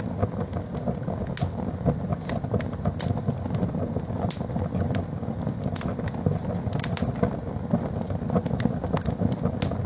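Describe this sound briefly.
A canvas plimsoll burning in open flames.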